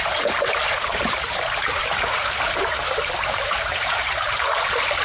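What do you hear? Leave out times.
Stream water trickling and flowing steadily, an even running-water wash with small irregular splashy flecks.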